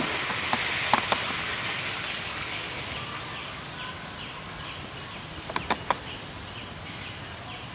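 Light rain pattering on a forest pool, with a few sharper drip clicks near the start and again around the middle. From about two and a half seconds in, a short high chirp repeats steadily, about three times a second.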